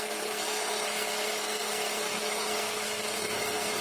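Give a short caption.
Milling machine running at its slowest spindle speed, a steady machine hum and whine, while a 1/8-inch drill bit is hand-fed into hardened steel.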